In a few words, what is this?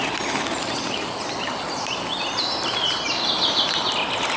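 ambient noise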